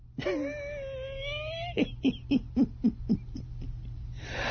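A man laughing: a long, high-pitched drawn-out note, then about six short 'ha' bursts at about four a second, ending with a breath drawn in.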